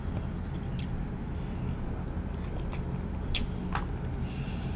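Snow crab leg shells being pulled apart and picked by hand: a few short, sharp clicks and snaps, the loudest two about three and a half and four seconds in, over a steady low hum.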